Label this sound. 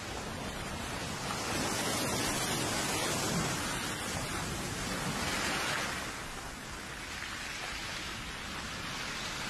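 ocean waves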